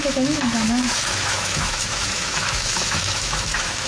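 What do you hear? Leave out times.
Eggs frying in hot oil in a pan, a steady sizzle, with scattered clicks and scrapes of stirring in the pan.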